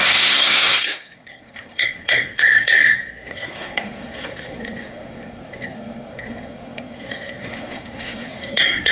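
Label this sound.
angle grinder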